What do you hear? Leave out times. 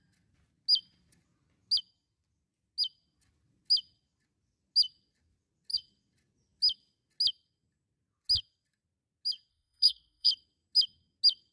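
Javan tesia singing.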